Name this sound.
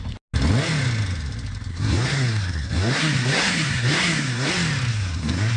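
motorcycle engine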